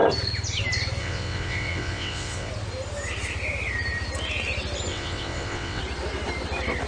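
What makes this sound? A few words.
rooster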